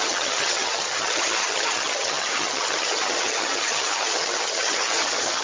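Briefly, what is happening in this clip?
A fast, shallow river running over a riffle: a steady rush of water with no break.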